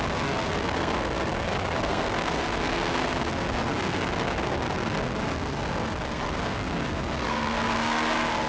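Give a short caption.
Aprilia Tuono V4R's V4 engine heard from the rider's seat under hard acceleration.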